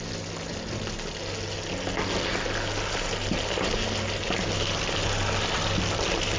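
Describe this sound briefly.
Meatballs in beer-and-onion sauce simmering in a frying pan with a steady sizzle.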